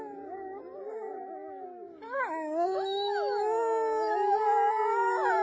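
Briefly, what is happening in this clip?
Grey wolves howling in chorus, with a woman howling along through cupped hands: several long, overlapping howls at different pitches that glide and waver.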